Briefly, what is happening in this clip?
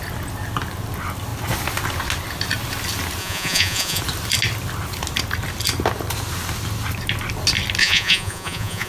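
Two cats crunching dry kibble from their bowls: faint, scattered crunches and clicks.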